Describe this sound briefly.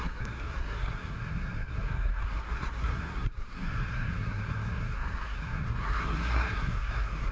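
Side-by-side UTV's fuel-injected 900 cc engine running under way on a bumpy dirt track, its pitch rising and falling repeatedly as the throttle is worked, with a steady rushing noise and scattered knocks from the rough ground.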